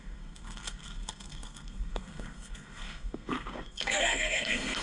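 Close-up crunching and chewing of flavoured snow eaten as shave ice, a run of small, sharp crackles. A louder, rougher noise lasts about a second near the end.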